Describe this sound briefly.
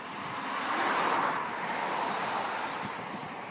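A road vehicle passing close by.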